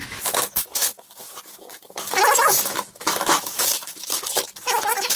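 Cardboard and packing tape being cut and torn open with a box cutter, in short irregular rips and scrapes with sharp clicks. From about halfway in, brief high, wavering squeaky sounds are mixed in.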